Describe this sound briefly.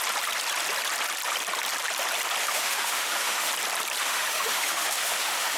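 Creek water running over rocks: a steady, even rush with many small splashes.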